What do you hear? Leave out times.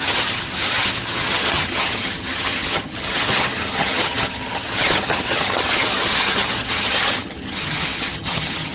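Thin plastic bag crinkling and rustling as it is handled and twisted shut around roasted chiles, which are being sealed in to sweat.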